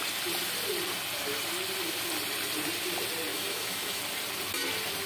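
Kachoris deep-frying in hot oil in a kadhai, a steady soft sizzle. A steel slotted spoon clicks against the pan faintly at the start and sharply once near the end as a fried kachori is lifted out.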